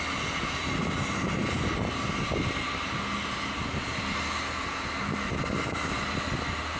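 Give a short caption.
Aircraft turbine engines whining steadily.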